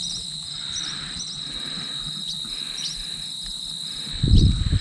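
Insects trilling in tall grass: a steady high buzz with short chirps repeating about twice a second. A brief low rustle comes near the end.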